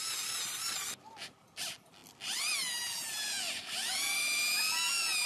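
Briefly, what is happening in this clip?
Corded electric drill boring a concealed-hinge cup hole into an MDF cabinet door with a hinge-boring bit, its motor whine rising and falling in pitch as the bit cuts under load.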